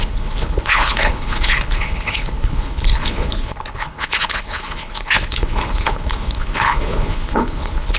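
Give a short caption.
Close-miked eating sounds: a metal spoon scraping and clicking in a plastic cup, and the mouth sounds of eating a soft, chilled purple-rice and coconut cream dessert.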